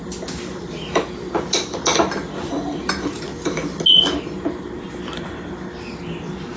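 Light clicks and clinks of dismantled air-rifle parts being handled on a counter, with one sharper metallic clink about four seconds in.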